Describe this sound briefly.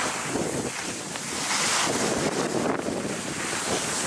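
Wind rushing over the microphone of a moving camera, mixed with the hiss and scrape of edges on packed snow.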